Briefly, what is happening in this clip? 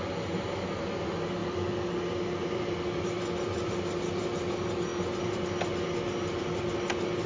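A 60-watt MOPA fiber laser engraver running: a steady hum with a single held tone over fan noise, and a faint high whine that switches on and off in short runs. A few sharp ticks come now and then.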